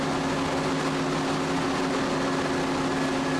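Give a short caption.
Inside the cabin of a Nova Bus transit bus at highway speed: the engine and drivetrain drone steadily over tyre and road noise.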